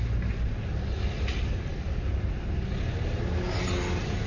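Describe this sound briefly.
Steady low rumble of a car's engine and tyres on a wet road, heard from inside the cabin while driving slowly in the rain.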